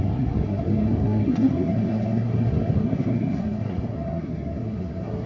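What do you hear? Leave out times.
Inside a 2007 MCI D4500CL coach bus under way, its Caterpillar C13 ACERT diesel engine running with a steady low rumble and a steady whine.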